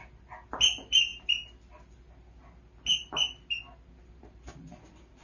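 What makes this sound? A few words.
squeaky toy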